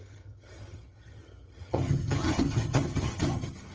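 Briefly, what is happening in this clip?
Boxing gloves smacking and heavy thuds from punches and stepping feet during sparring, in bursts of several quick impacts with quieter pauses between.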